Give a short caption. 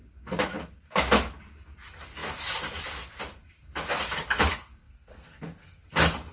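Irregular knocks, clunks and rattles of objects being handled and set down.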